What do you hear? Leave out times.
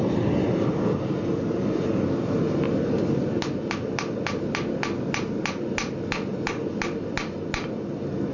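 Steady roar of the forge.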